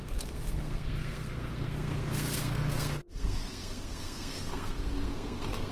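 An engine running steadily with a low hum, cut off abruptly about three seconds in, followed by continued rumbling noise.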